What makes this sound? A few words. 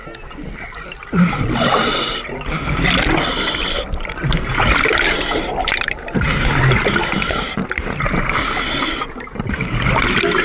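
water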